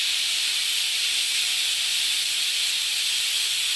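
Bajaj stovetop pressure cooker letting off steam through its weight valve in a loud, steady hiss: a cooker 'whistle', the sign it has come up to pressure. The hiss begins abruptly.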